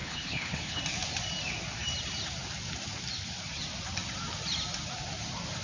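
A flock of small birds chirping, with many short, scattered high chirps over a low steady rumble.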